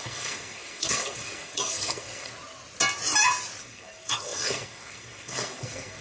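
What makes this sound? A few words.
frying pan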